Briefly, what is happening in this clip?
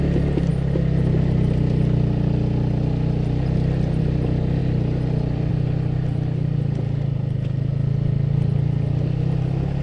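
Motorcycle engine running steadily under load as the bike rides uphill.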